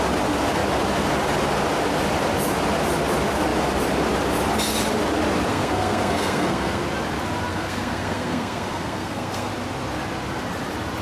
walking on the promenade. sounds of tourists enjoying the day, having food at the restaurants. walking into a passage under the buildings, passing near a window of a kitchen and a huge vent.